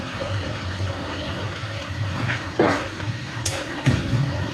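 Water boiling in a wok on a gas burner to steam rice cakes, a steady low hiss and bubbling. A few light knocks, the loudest about three seconds in.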